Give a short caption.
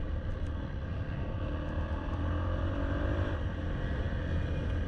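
Off-road dirt bike engine running under throttle.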